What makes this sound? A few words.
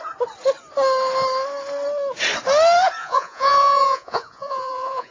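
laughter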